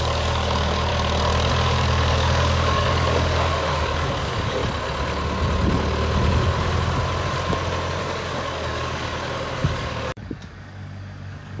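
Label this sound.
tractor engine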